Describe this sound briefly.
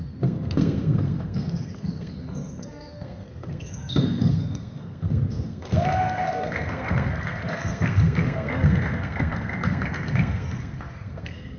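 A basketball bouncing on a hardwood gym floor as it is dribbled and passed during a game, with voices shouting from players and spectators.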